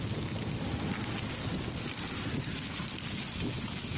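Wind buffeting the microphone of a camera riding along on a moving bicycle: a steady low rumble with a hiss above it.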